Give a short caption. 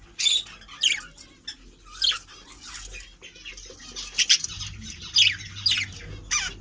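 Budgerigars chirping in the nest box: many short, high chirps in quick runs with brief pauses.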